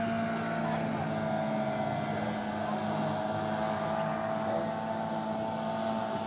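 Outboard motors of racing boats running at high speed, a steady engine whine as the boats plane past.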